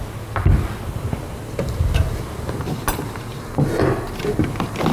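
A few scattered knocks and clicks of small ingredient containers and bowls being picked up and set down on a table, the loudest about four seconds in.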